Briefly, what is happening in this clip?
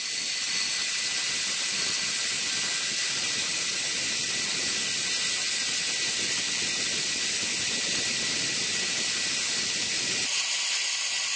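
Rapid, irregular scratching strokes of metal on the steel cleaver blade as a line is scribed with caliper jaws.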